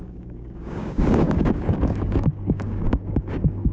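Low rumble of a moving commuter train interior. From about a second in, a quick irregular run of loud, sharp clicks and knocks, about a dozen, is the loudest sound.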